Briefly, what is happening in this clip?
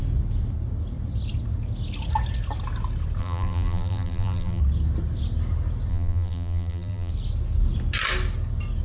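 Chef's knife cutting raw lamb on a wooden cutting board.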